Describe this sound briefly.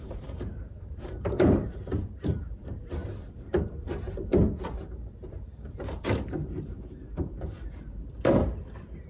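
Plastic hood trim piece being pressed onto a car hood, its compression tabs snapping in with sharp clicks and knocks.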